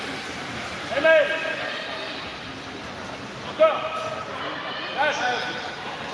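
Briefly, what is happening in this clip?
Voices and shouts of players and spectators echoing in a large sports hall over a steady background hum.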